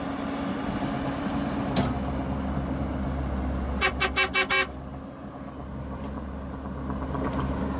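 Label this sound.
excavator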